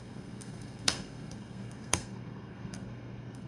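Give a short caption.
Flan custard mixture pouring in a thin stream into a round aluminium cake pan, faint under a low steady hum.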